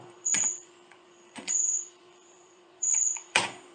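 A few scattered single clicks from the computer desk, about four in all and each brief and separate, as at a keyboard or mouse during coding. A faint steady hum sits underneath.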